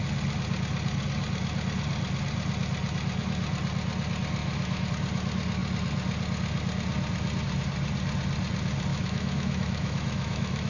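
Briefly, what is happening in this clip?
Brantly B-2B helicopter's Lycoming four-cylinder piston engine idling steadily during start-up, with the main rotor turning slowly.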